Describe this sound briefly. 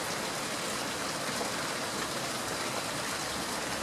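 Steady rain falling: an even hiss with a few scattered, sharper single drop ticks.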